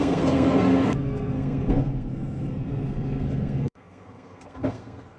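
Tractor engine running at a steady pitch under load while ploughing snow. It cuts off abruptly about four seconds in, leaving only faint quiet sounds.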